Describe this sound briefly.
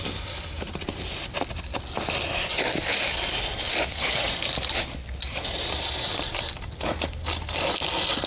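A paver marking tool's metal scribe point scraping a line across clay pavers as the tool is slid along the edge restraint, in uneven strokes with sharp clicks and knocks.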